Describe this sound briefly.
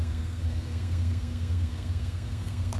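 Steady low hum, with a few faint light clicks scattered through it.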